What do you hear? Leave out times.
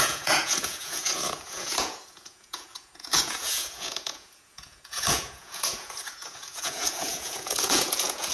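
A blade slitting packing tape along the seams of a cardboard box, with tape tearing away, cardboard scraping and clicking, and the flaps being pulled open, in irregular bursts.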